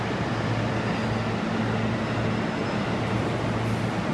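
205-series electric train cars rolling slowly along a station platform as they come in to stand: a steady rumble with a low, even hum.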